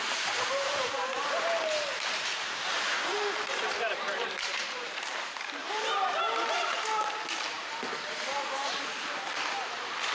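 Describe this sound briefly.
Rink ambience at an ice hockey game: many short shouts and calls from spectators and players over a steady hiss of skates on ice.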